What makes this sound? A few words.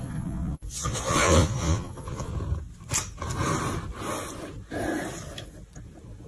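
scraper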